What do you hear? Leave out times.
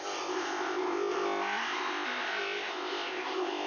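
Racing car engine accelerating hard through the gears: the engine note climbs in pitch, drops sharply at each shift, and climbs again, over and over.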